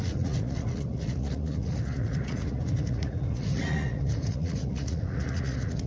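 Foam brush stirring glitter into white paint in a small cup: faint, irregular scraping and dabbing strokes over a steady low hum.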